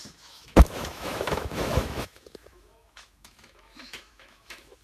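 A sharp thump, then about a second and a half of rustling and handling noise as a phone is moved quickly and comes to rest on bedding. After that it is quiet apart from a few faint clicks.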